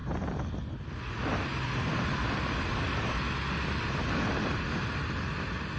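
Kubota M6040SU tractor's diesel engine running steadily under load as it drives a rotary tiller through flooded mud, with heavy wind noise on the microphone. The sound gets louder and fuller about a second in.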